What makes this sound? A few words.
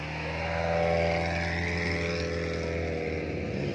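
car engine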